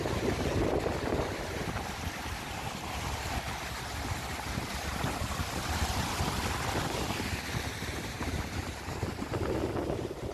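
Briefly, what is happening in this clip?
Mountain waterfall rushing over rocks.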